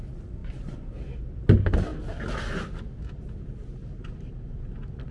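A single sharp knock a little under one and a half seconds in, followed by a brief scraping rustle and a few light clicks, over a steady low hum.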